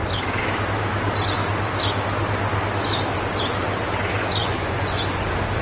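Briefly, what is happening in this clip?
Small birds calling with many short, high chirps, faint and scattered, over a steady hiss and a constant low hum.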